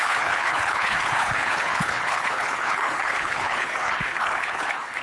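Audience applauding steadily with dense clapping, cut off abruptly at the end.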